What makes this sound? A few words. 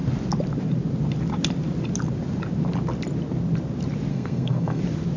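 mouth slurping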